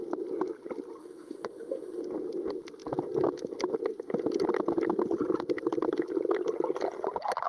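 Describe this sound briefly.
Muffled water noise picked up by a camera held underwater, a steady dull rush scattered with many sharp clicks and crackles.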